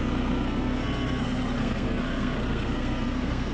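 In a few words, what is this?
telehandler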